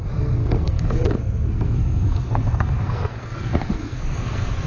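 A steady low rumble throughout, with a few sharp knocks, near the start and about a second in, from plastic water bottles being handled; faint voices underneath.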